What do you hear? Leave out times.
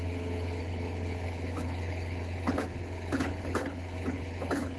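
Compact track loader's engine running steadily while it powers a 20-inch post-hole auger.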